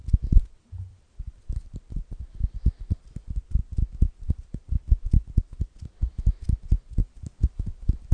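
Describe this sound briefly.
Hand sounds.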